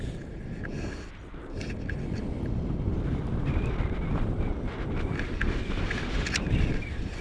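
Wind buffeting the microphone of a camera carried through the air on a selfie stick in paraglider flight: a loud, low, noisy rush that grows stronger over the second half.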